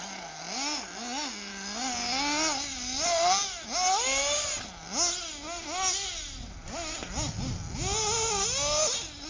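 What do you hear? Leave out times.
Small .28 nitro engine of a 1/8-scale HSP Bazooka RC buggy, a high-pitched whine that rises and falls over and over as the buggy accelerates and backs off around a dirt track.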